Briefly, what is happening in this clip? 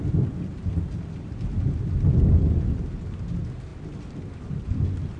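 Steady rain with rolling thunder.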